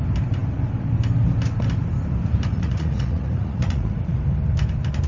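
Steady low rumble of a moving road vehicle, with frequent light rattles and clicks over it.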